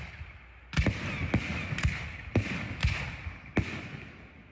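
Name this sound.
fireworks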